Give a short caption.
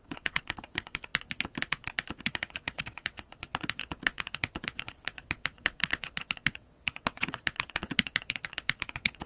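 Steady two-handed typing on a stock NovelKeys NK87 Entry Edition keyboard fitted with well broken-in Kailh Cream linear switches and Cherry-profile dye-sub PBT keycaps.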